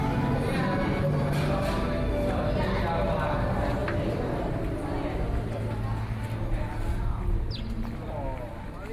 Come out from the restaurant, Tourists, In the Square, Sightseeing area of agricultural products, The weather is very hot
Zoom H2n MS +XY
Taitung County, Chihshang Township